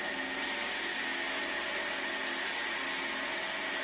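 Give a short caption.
A few light clicks.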